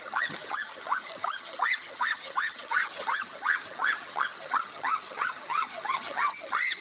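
Young crocodile giving a rapid series of chirping distress calls, about three a second, each call rising then falling in pitch.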